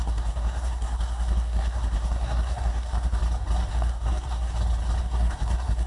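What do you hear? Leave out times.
Small-block Chevy 350 V8 of a 1990 Camaro idling steadily, heard at the tailpipes of its true dual exhaust with freshly fitted Thrush Turbo mufflers.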